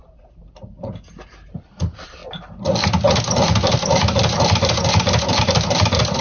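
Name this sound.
sewing machine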